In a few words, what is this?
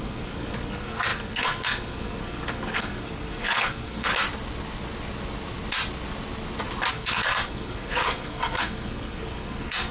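airsoft rifle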